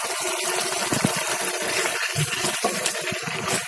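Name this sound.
frying food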